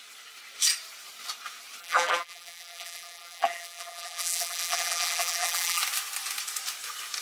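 Three sharp clicks as clams in their shells are dropped into an enamelled cast-iron pan, then a steady sizzle from about four seconds in, as wet spaghetti goes into the hot sauce.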